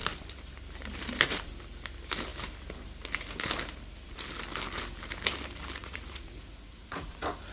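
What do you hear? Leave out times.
Plastic courier mailer bag crinkling and rustling in scattered bursts as it is handled, cut and torn open.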